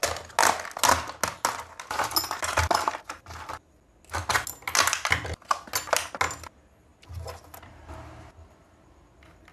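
Clear hard-plastic blister packaging crinkled and torn open by hand: dense crackling and clicking with a short break about three and a half seconds in. It thins to a few light clicks of small plastic and metal parts being handled near the end.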